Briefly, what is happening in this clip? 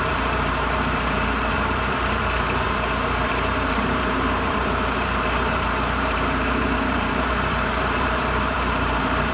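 Milling machine spindle running a boring head through a finishing cut in a worn tractor front-axle bore, a steady machine noise with a few steady tones.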